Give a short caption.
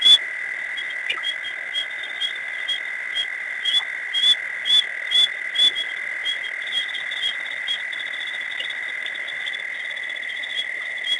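Night chorus at a waterhole: a steady high-pitched trill underneath.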